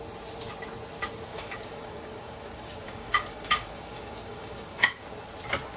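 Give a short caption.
Chopped red onion scraped from a plate into hot oil in a non-stick frying pan and starting to sizzle.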